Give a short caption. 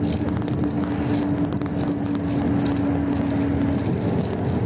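Steady road and engine noise of a vehicle travelling at highway speed, with a low drone and a changing hum.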